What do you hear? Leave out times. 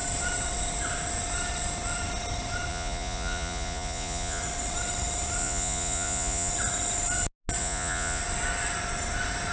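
Forest ambience through a trail camera's microphone: a steady hum and high hiss.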